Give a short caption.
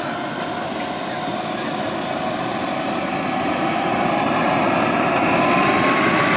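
Small gas turbine of a radio-controlled model jet whining.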